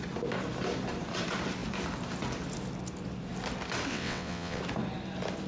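Rustling and brief handling noises as a T-shirt is handled and turned over on a table, with a steady low hum underneath.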